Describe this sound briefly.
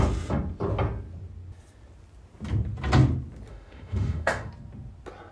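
A series of separate metal clunks and knocks from fitting a coil spring into a car's front lower control arm.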